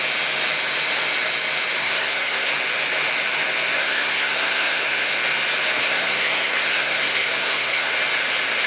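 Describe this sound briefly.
Machine-driven carbide-insert valve seat cutter spinning and milling the valve seat pocket in a Willys F-head's cast-iron block: a steady machine hum and whine with a constant cutting hiss.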